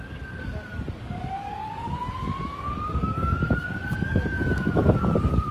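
Emergency vehicle siren wailing in slow cycles: a falling tail at the start, then a long rise from about half a second in to a peak around three and a half seconds in, falling again near the end. Underneath runs a dense low rumbling noise with crackles.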